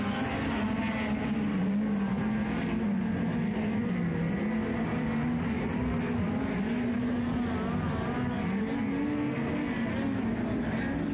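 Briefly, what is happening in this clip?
Pack of methanol-burning dirt-track speedway race cars running round the oval. Their engines rise and fall in pitch over and over as the drivers lift for the turns and get back on the throttle down the straights.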